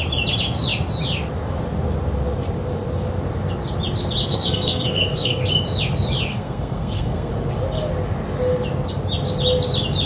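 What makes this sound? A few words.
bird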